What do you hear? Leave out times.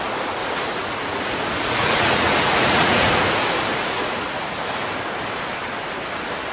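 Ocean surf.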